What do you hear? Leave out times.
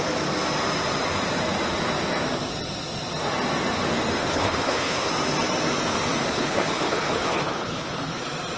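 ShopSabre IS 510 CNC router's gantry traversing on its servo-driven ball screw: a steady mechanical whir with a faint high whine.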